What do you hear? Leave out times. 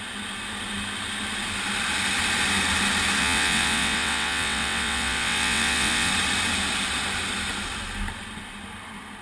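Air rushing over the canopy of an MDM-1 Fox aerobatic glider in flight, swelling as it gathers speed through the figures and fading as it slows.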